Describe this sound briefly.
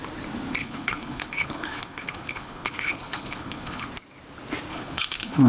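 Small screwdriver ticking and scraping on the little screws of a camera's mirror box as they are worked loose, a scatter of light, irregular clicks.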